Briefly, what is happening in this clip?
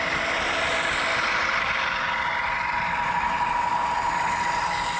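HO scale BNSF diesel locomotive lashup with LokSound decoders running along the track: a steady diesel engine sound from the models' speakers over a hissing rumble.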